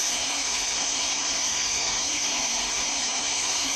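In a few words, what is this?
rotary grinder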